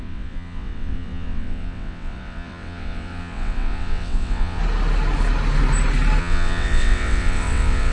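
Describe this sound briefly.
Road traffic passing close by on a town street.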